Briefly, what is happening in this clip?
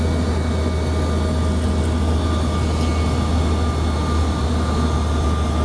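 Steady in-flight cabin noise of a CRJ-700 regional jet: a deep, even rumble of airflow and engines with thin steady whining tones from its rear-mounted GE CF34 turbofans, unchanging throughout.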